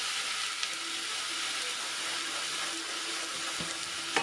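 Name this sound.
frying food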